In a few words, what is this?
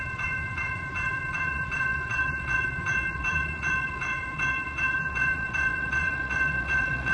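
crossing bell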